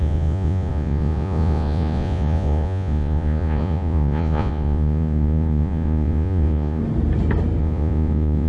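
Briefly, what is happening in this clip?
Steady low rumble of traffic, first from a moving road vehicle.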